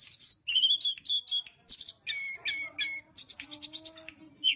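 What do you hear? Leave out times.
Tledekan gunung (mountain tledekan) songbird singing non-stop: rapid, varied whistled phrases full of quick rising and falling slurs, broken by only short gaps.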